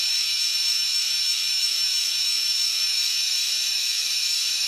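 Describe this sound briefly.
Milling machine spindle running steadily with a high whine while a small cutter in the drill chuck spot-faces a cast eccentric strap. The sound starts and stops abruptly.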